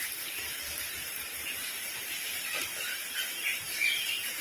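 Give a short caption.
Steady rain falling on paving and garden foliage, with songbirds chirping throughout in short, high calls.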